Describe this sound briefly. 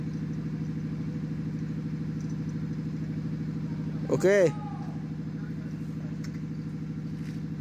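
A steady low machine hum.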